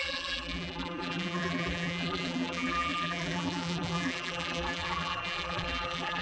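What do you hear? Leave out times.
German two-tone emergency-vehicle sirens (Martinshorn), several at once, each stepping back and forth between a high and a low pitch and drifting out of step with one another.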